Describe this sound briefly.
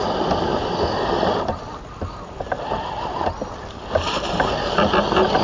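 A Traxxas TRX-4 Sport RC crawler climbing a steep bank: its electric motor and drivetrain whine in bursts, with short pauses between throttle pulls, while the tires scrabble over dry leaves and dirt.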